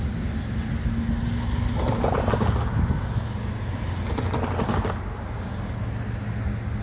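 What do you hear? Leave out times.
Low, steady rumble of a diesel freight train running away down the line.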